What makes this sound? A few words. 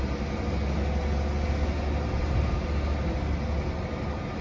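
bus engine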